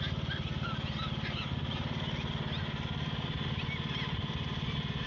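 Riding lawn mower engine running steadily, with short high yips and squeaks from puppies scattered over it.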